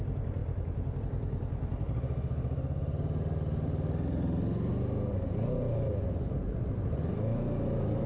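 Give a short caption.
Kawasaki Ninja 650's parallel-twin engine running as the motorcycle rides at low speed.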